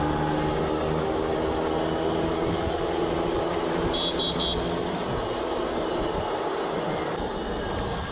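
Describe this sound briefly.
Peugeot 103 moped's small two-stroke engine running steadily under way.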